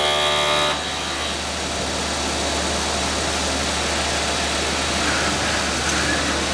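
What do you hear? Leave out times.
VMC220L CNC vertical machining center milling a metal housing with an end mill under flood coolant: a loud, steady cutting whine made of several pitched tones over a hiss.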